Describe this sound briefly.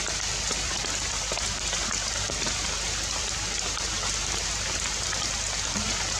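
Steady outdoor background hiss with many scattered, irregular sharp clicks and pops.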